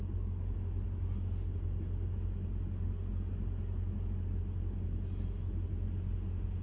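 Steady low rumble of an idling heavy diesel truck engine.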